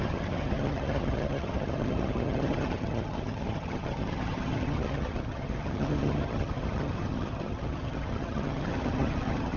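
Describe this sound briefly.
Motorcycle engine running steadily at road speed, heard from on the bike, under heavy wind noise on the microphone.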